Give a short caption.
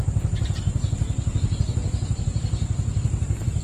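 Motorcycle running steadily while riding across a steel-plate bridge deck, heard from on the bike: a low, fluttering rumble.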